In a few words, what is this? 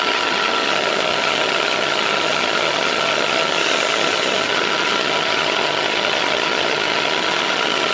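grinder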